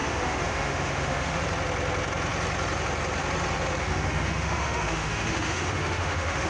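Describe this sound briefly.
Ursus C-330's two-cylinder diesel engine running steadily under load while pulling a loaded trailer uphill, heard from the driver's seat in the cab.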